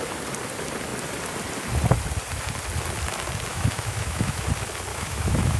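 Heavy rain pelting the open sea surface around an anchored sailboat: a dense, steady hiss of countless raindrops hitting the water. From about two seconds in, irregular low rumbling buffets join it.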